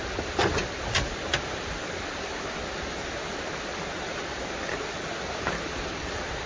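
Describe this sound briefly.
Stones being knocked into place in a dry-stone wall.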